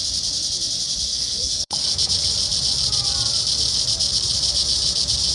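Steady high-pitched buzzing of an insect chorus, with a low rumble underneath; the sound drops out for an instant about one and a half seconds in.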